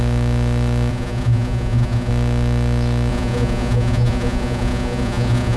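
Steady electrical mains hum: a constant drone with many overtones.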